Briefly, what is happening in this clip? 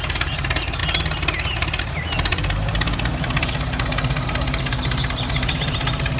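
Birds chirping faintly.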